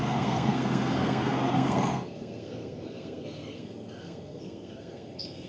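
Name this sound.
terns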